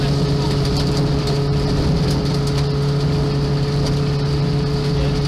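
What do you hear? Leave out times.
Nissan Micra rally car's 1.0-litre engine, heard from inside the cabin, pulling hard with the revs climbing slowly.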